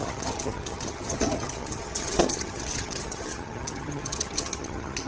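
Clear plastic wrap crinkling and a cardboard box rustling as a wrapped keyboard is handled in its box, with a few soft knocks, the loudest about two seconds in.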